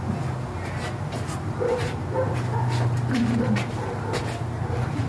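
A dog whimpering a few times in short, high calls, over scattered clicks and a steady low hum.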